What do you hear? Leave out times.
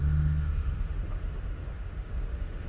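Street traffic.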